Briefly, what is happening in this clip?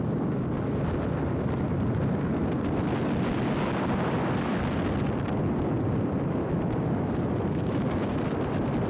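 Steady wind rush and buffeting on the microphone of a moving vehicle, probably a motorcycle, with engine and tyre noise underneath.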